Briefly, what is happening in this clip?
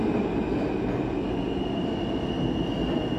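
R160A New York City Subway train pulling into the station and slowing to a stop: a steady rumble of wheels on rail, with high whining tones that step in pitch as it brakes.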